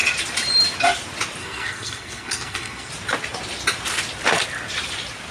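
Broiler hen pecking at bare dirt and dry leaves: scattered sharp taps and clicks at irregular intervals, the loudest about four seconds in.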